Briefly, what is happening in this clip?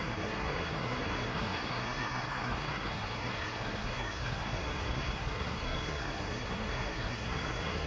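Steady city-street traffic: cars, a van and buses driving past, a continuous mix of engines and tyres on the road.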